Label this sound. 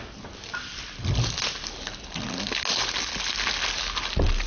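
plastic packaging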